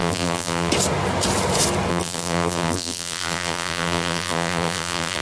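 Paper being handled: quiet rustling and small crinkles, with a louder rustle about two and a half seconds in.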